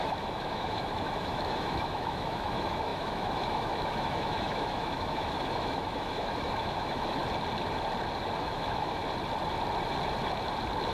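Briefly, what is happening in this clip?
Loud, steady rush of fast river rapids close around the microphone, the current breaking around a wader's legs and landing net.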